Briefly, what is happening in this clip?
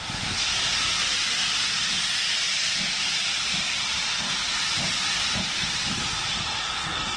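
Steam locomotive blowing a loud, steady hiss of steam from its open cylinder drain cocks as it moves slowly towards the listener.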